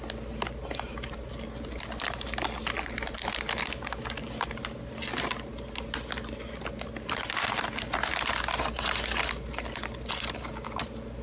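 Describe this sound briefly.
Crunchy snack chips being chewed close to the microphone, with scattered crisp crunches and clicks.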